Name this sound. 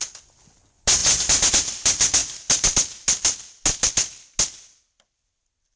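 rifle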